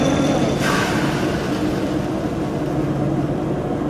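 Bourgault 7000 series air seeder's hydraulically driven metering system starting up and running steadily for a calibration run, a steady mechanical hum, with a brief hiss for about the first second as the hydraulic oil is diverted to the meters.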